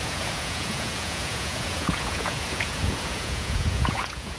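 Shallow creek water running over stones: a steady, even rushing hiss, with a few faint clicks about two and four seconds in.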